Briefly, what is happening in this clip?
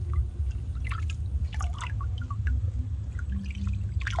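Water being scooped by hand and splashed over a baby monkey in a basin, with irregular small splashes and drips trickling back into the water, over a steady low rumble.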